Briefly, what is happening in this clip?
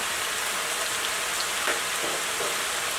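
Fresh, still-moist cassava slices deep-frying in hot oil: a steady sizzle with many small crackles and pops. A few louder knocks stand out.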